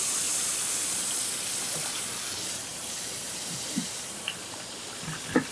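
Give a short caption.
Tap water running in a steady hiss onto a cutting board while gloved hands rub and rinse strips of shark skin and flesh under it, with scattered wet knocks and slaps from the handling.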